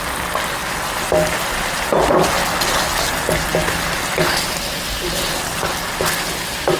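Gochujang and soy sauce bubbling and sizzling in a stainless steel pan as garlic cloves are added and stirred through with a spatula. It is a steady hiss with scattered knocks and scrapes of the spatula against the pan, and the loudest clatter comes about two seconds in.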